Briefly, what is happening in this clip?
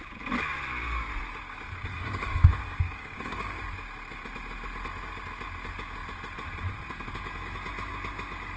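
Dirt bike engine running at low revs.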